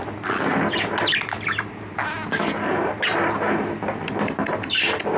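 Budgerigar chirping and squawking in short calls, a bird its owner takes to be angry with her. A rapid run of sharp clicks comes near the end.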